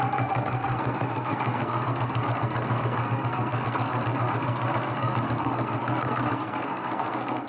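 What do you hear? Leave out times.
Juki sewing machine stitching steadily at speed along a seam, with a fast, even rhythm.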